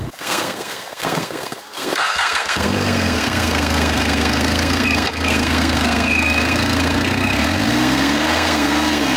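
Ski-Doo snowmobile engine starting about two and a half seconds in, after a few knocks and rustles, then running steadily and revving up and down a little near the end. A short high beep repeats through the second half.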